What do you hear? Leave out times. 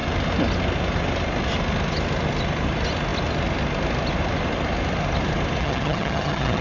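Steady low engine rumble with a constant background din and a few faint ticks.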